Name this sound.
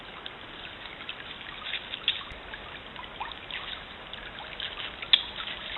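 stream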